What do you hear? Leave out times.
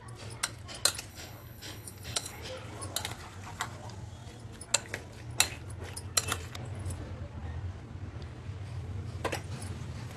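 Kitchen utensils clinking and tapping against dishes in irregular, scattered knocks, over a steady low hum.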